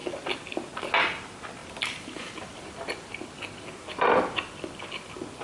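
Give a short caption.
Close-miked chewing of sushi rolls: a steady run of soft, wet mouth clicks and smacks.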